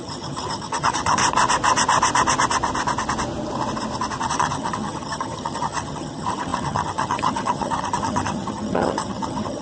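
Artist's Loft triangle marker scrubbing on journal paper in quick back-and-forth strokes. It comes in several faint spells of a couple of seconds each as an area is filled in with colour.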